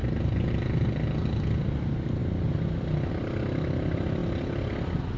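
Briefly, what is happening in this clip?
A motor vehicle engine running steadily nearby: an even, low rumble.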